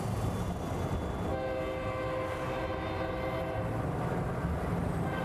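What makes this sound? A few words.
train horn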